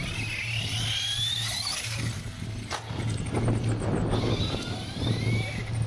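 Electric 4x4 RC trucks running on concrete, their motors whining and rising in pitch as they accelerate, twice, over the rumble of tyres on the surface. A sharp click sounds about two and a half seconds in.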